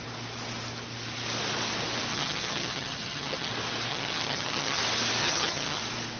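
Small waves washing onto a sandy beach: a hiss of surf that swells about one and a half seconds in and dies away near the end, over a steady low hum.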